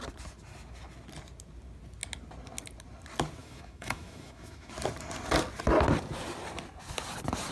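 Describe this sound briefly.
Fingernails scratching at and peeling clear adhesive tape seals off a cardboard cable box, with short tearing and ripping sounds and the rustle of the box being handled.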